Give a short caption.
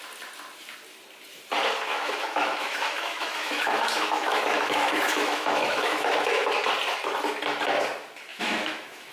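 Liquid sloshing and splashing in a plastic basin with small plastic knocks as a wig is worked into a bleach bath.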